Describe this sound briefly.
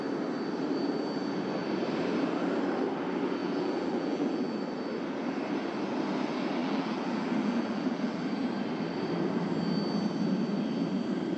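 B-1B Lancer bomber's four afterburning turbofan engines at full afterburner as it climbs away after take-off.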